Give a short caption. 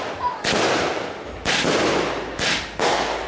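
A consumer firework cake firing a rapid string of aerial shots.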